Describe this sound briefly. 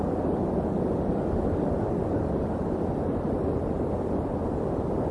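Steady low rushing outdoor noise on a wildlife-camera microphone, even throughout with no distinct sounds standing out.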